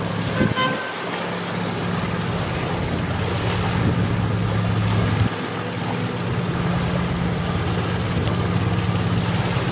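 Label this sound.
engine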